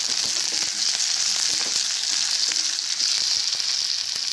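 Green chillies, ginger, garlic and onion sizzling as they sauté in hot oil in a stainless steel pan: a steady hiss, with a few clicks and scrapes from a spatula stirring them.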